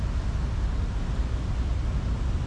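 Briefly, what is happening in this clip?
Steady low rumble of a BC Ferries car ferry under way, its engines and propeller wash churning the water astern.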